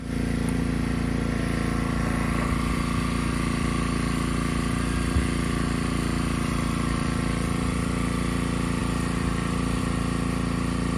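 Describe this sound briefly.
An engine running steadily, its pitch shifting slightly a couple of times.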